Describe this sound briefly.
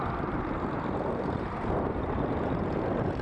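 McDonnell Douglas MD-82's two rear-mounted Pratt & Whitney JT8D turbofans at takeoff power during liftoff and initial climb, a steady, loud, dense jet noise heavy in the low end.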